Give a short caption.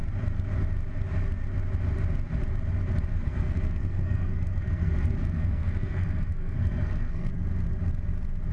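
Car engine running steadily on the move, with road and wind noise, picked up by a camera mounted outside on the car's bonnet.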